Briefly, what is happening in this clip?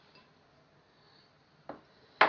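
Sugar-coated dried amla candy pieces tipped from a mesh sieve into a glass bowl.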